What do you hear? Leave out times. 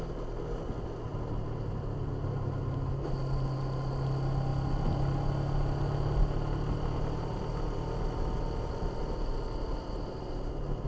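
Motorcycle engine running at road speed with steady wind rush, its note shifting a little in pitch as the throttle changes.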